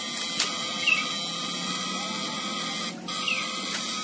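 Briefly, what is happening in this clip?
Dry twigs and brush crackling and rustling as someone pushes through creekside undergrowth.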